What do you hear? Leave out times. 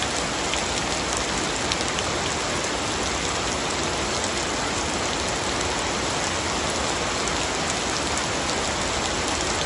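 Steady rain falling on terracotta clay roof tiles and into a swimming pool, an even hiss of drops with a few sharper individual drop hits.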